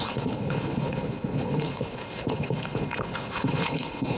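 Irregular light knocks and clicks, about a dozen scattered through, over a faint steady hum.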